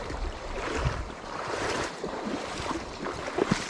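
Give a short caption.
Shallow creek water splashing irregularly as a hooked smallmouth bass thrashes at the surface near the angler's feet while being landed.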